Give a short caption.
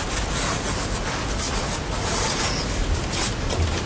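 The plastic bottom case of a Lenovo Flex 10 laptop being prised open around its edge: continuous scraping and rubbing of plastic on plastic, with many small clicks as it works loose.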